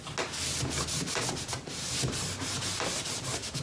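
Yellow foam buffer pad rubbing over a painted wood panel, wiping off excess liming wax: a faint, continuous scrubbing.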